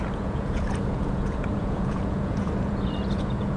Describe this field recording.
place revisited at spring break, a rather cold and windy day. (SD702, Audio Technica BP4025)